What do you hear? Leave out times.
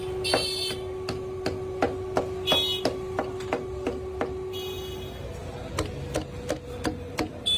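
Metal cleaver and spatula chopping cooked shawarma chicken on a flat griddle.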